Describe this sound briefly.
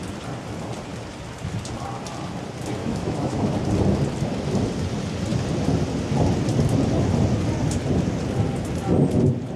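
Thunder rolling over steady rain.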